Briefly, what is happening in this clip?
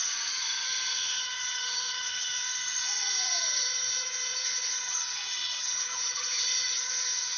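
Dremel rotary tool with a metal grinding wheel running at a steady high-pitched whine, with a grinding hiss as it sharpens the bevel of a steel lawnmower blade.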